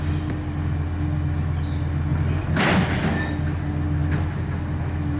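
Garbage truck running with a steady drone and a held tone while its arm lifts a recycling bin. A brief, loud clatter comes about two and a half seconds in.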